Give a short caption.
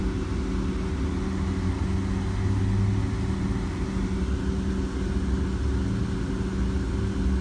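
A steady low mechanical drone with several constant humming tones and a deeper rumble that swells slightly now and then, like an engine idling or a machine running.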